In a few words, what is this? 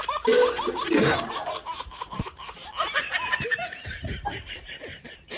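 laughter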